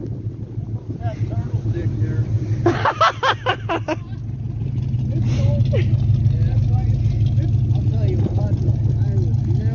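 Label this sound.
car engine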